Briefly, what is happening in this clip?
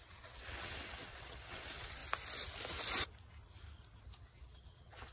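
A steady, high-pitched chorus of summer insects.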